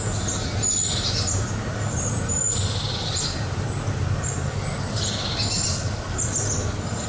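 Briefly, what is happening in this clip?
Several small birds singing and calling in woodland: many short, high, overlapping phrases repeated throughout, over a faint steady low hum.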